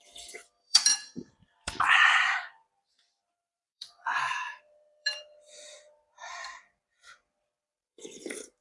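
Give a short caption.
Eating hot rice porridge: a metal spoon clinks against a porcelain bowl, and the bowl rings briefly after some strikes. Between the clinks come short, noisy slurps and puffs of breath blowing on the spoonfuls.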